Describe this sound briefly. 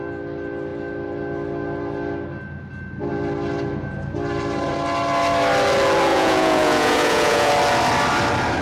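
Eastbound BNSF double-stack intermodal train led by a GE ES44DC locomotive, sounding its air horn in long blasts as it nears the grade crossing.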